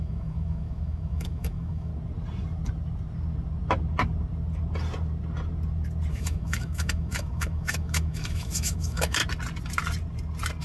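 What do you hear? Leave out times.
Oracle cards being shuffled and handled on a tabletop.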